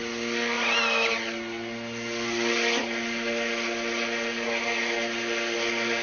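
Eachine E150 RC helicopter's brushless electric motors whining with rotor hiss as the throttle is worked on the ground. The whine bends up and down about half a second in, and the rotor noise swells again around two and a half seconds in.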